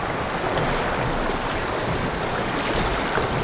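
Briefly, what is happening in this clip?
River rapids rushing and splashing past a kayak hull, with paddle splashes and wind buffeting the microphone.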